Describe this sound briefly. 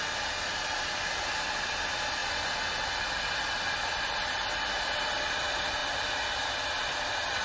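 CNC wood-turning lathe cutting a wooden baluster: the high-speed router spindle gives a steady whine over a constant hiss of wood being cut.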